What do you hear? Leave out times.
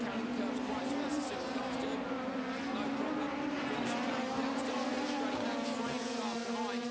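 Several Super 1600 rallycross cars racing, their engines rising and falling in pitch with gear changes and corners. Sharp clicks run over the top, and there is some tyre noise.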